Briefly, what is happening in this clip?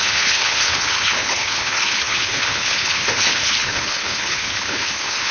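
Diced tomato, onion and jalapeño sizzling steadily in a frying pan.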